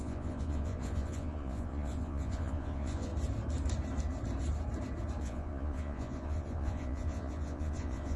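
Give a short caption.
Fine-tooth plastic comb scraping across a flaky scalp through the hair, a quick run of faint scratching strokes that loosen dry scalp flakes.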